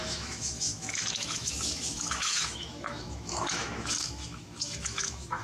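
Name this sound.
plastic wrapper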